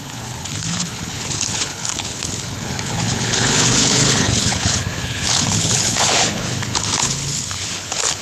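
Dry, gritty charcoal powder being squeezed and crumbled by hand, the grains and dust sifting back down onto the pile. It makes a grainy hiss full of small crunches and ticks, which swells into a louder pouring rush about three and a half seconds in.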